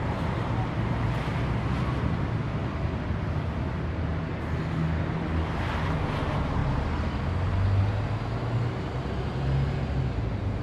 Ramat Gan, Israel - Main street 7pm
23 March, 19:00